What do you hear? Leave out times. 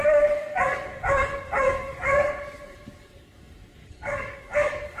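Hunting dog barking in two runs.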